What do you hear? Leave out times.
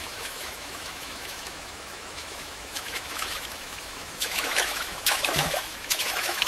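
A wooden paddle dipping and splashing in river water as a round woven coracle is paddled off. The sound is faint.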